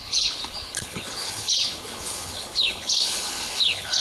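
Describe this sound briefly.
Village garden ambience.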